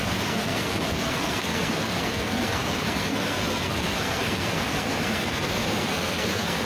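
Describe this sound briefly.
Steady rushing of a rocky mountain stream flowing over stones.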